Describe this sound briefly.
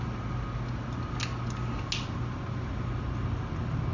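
Hakko FR-301 vacuum desoldering gun clearing solder from circuit-board pins.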